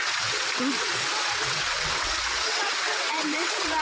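Steady wash of water noise with faint distant voices in the background.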